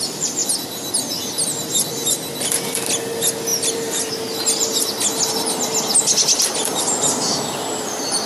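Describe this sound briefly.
Small birds chirping and twittering on and off, over a steady background hiss.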